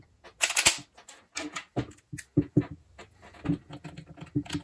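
Hands handling a pistol and a small aluminum optic mount on a wooden workbench: a brief scuffing noise a little under a second in, then irregular light clicks and knocks of metal parts against the bench and the gun.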